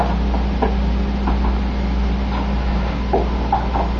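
Irregular light clicks and taps of plastic food containers and lids being handled over a stovetop pot, about seven in a few seconds, over a steady low hum.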